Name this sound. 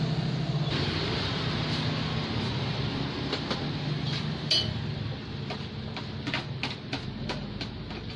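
utensils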